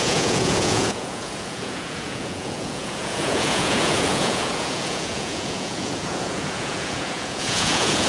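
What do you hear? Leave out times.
Sea surf breaking on a shingle beach.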